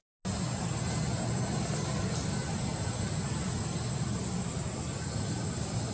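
A loud, steady rumbling drone with a hiss above it, cutting in abruptly a moment after the start.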